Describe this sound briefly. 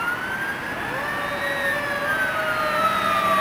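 Fire sirens wailing for a structure fire call.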